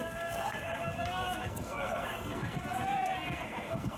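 Baseball players' field chatter: several voices yelling long, drawn-out calls, with a low rumble of wind on the microphone.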